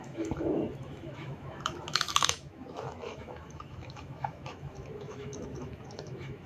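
Eating a dahi puchka, a crisp puri shell filled with curd: a crunchy bite about two seconds in, with quieter chewing and small mouth clicks around it.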